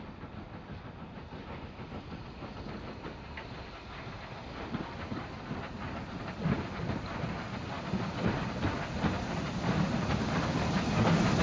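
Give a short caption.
LMS Fowler 3F 'Jinty' 0-6-0 tank engine 47406 approaching with a train of coaches.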